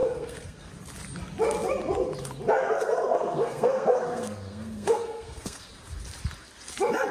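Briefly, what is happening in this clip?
A dog barking in several loud spells of barks, with short gaps between them.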